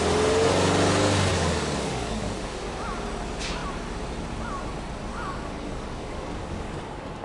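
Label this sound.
car engine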